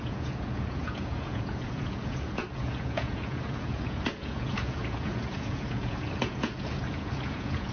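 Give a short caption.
Chicken pieces in egg and starch batter deep-frying in a large wok of hot oil: a steady, crackling sizzle of bubbling oil, with a few sharp clicks.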